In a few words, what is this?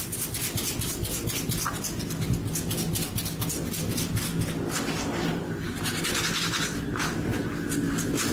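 hand rubbing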